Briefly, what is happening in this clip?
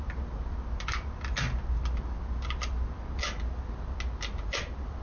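7.62×39 mm cartridges being pressed one at a time into an AKM magazine, each round going in with a sharp metallic click. The clicks come irregularly, sometimes two close together.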